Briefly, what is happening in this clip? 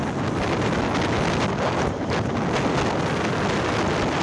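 Loud wind noise buffeting the microphone on a moving motorcycle, an even, fluttering rush that covers the engine and tyres.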